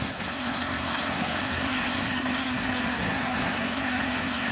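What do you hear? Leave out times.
Six-cylinder diesel engine of a 1966 Case 930 Comfort King tractor running steadily as the tractor is driven.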